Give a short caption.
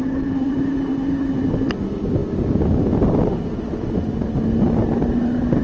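Electric mountain bike motor whining under light power while the bike rides along.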